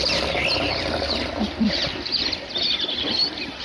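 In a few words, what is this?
urine stream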